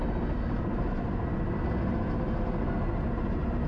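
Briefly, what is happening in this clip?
Caterpillar crawler dozer's diesel engine running steadily under load while the machine pushes dirt and snow with its blade, heard from inside the cab.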